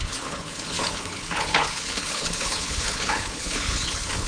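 Garlic-buttered crayfish sizzling on a hot gas barbecue grill, with metal tongs clicking and scraping against the grill bars now and then.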